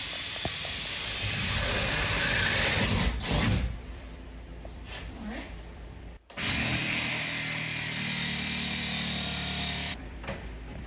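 A power tool cutting a hole through the roof sheathing from below. It makes a steady, rough cutting noise with a motor hum under it, in two long runs with a short break about halfway, and quietens a little before the end.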